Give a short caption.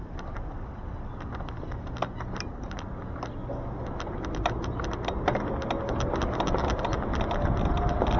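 Riding on an e-bike: a fast, irregular clicking rattle over road and wind noise that grows steadily louder.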